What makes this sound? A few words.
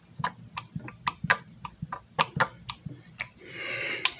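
disc repair machine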